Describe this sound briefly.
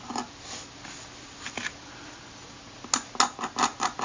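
Scalpel blade scraping against the metal back of a Kodak Retina IIa camera, working under its glued leather covering. It comes in runs of quick, short strokes.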